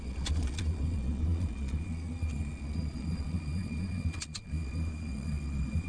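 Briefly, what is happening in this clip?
Cockpit noise of a Fokker 100 airliner rolling on the runway after landing: a steady low rumble from its engines and wheels, with a faint steady high whine. A few sharp clicks come through, spread over the first two-thirds.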